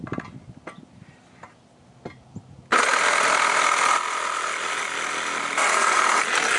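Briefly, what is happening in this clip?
DeWalt 20V cordless reciprocating saw with a metal-cutting blade sawing through a galvanized steel post spike. A few light taps as the blade is set against the metal.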